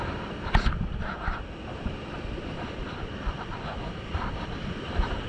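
Sea surf washing and churning over shore rocks, with wind buffeting the microphone. There is a single sharp knock about half a second in.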